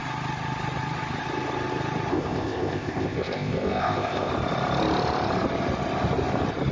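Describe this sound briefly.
Honda XRM 110 underbone motorcycle's single-cylinder four-stroke engine, bored up to 125 cc, running steadily at cruising speed, heard from the rider's seat with road noise.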